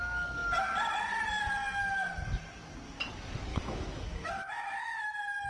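A rooster crowing twice, two long drawn-out crows, the second starting about four seconds in.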